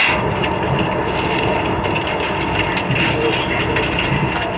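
Inside a passenger train carriage: a steady running rumble with faint clicks, and one sharp, loud clank just after the start.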